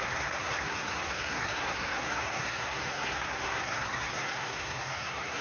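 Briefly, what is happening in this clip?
Shallow stream running over rocks and gravel in a steady babbling rush.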